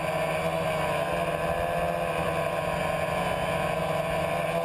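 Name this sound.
tricopter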